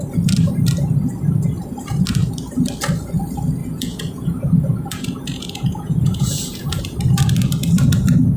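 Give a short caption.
Uneven low rumble of a car driving along a road, with scattered light clicks and rattles.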